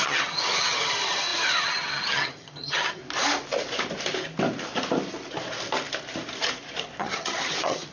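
Cordless drill running for about two and a half seconds, driving a screw through a dome camera's mounting base into a ceiling tile, its pitch dropping under load. After it come scattered knocks and rustles of handling.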